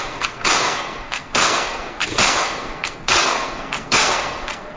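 Pistol fired shot after shot, roughly seven shots spaced a little under a second apart, each with a long echoing tail: the gun being emptied of its remaining rounds.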